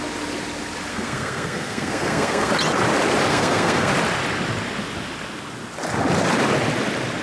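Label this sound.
ocean waves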